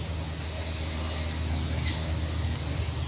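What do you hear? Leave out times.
Steady high-pitched drone of forest insects.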